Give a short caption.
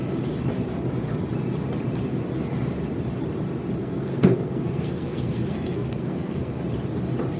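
Steady low hum of room noise.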